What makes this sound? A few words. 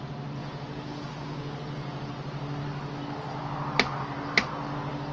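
plastic box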